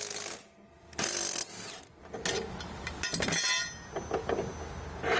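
Milwaukee Fuel cordless impact driver hammering a lawnmower's blade bolt loose in two short bursts about a second apart. Sharp metal clinks and rattles follow as the blade and bent blade adapter come off the crankshaft.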